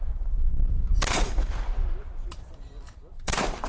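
Canik pistol fired twice, slow aimed shots about two seconds apart, each a sharp report with a short echo trailing after it.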